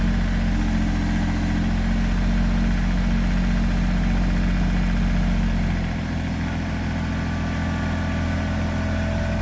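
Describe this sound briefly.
Compact tractor-loader-backhoe's diesel engine running steadily while the loader carries a load, with a few brief higher notes along the way.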